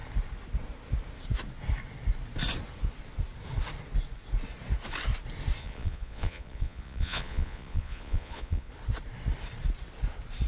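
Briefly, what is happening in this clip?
Footsteps of a mountaineer climbing in snow: a steady rhythm of low thumps, with occasional sharp clicks.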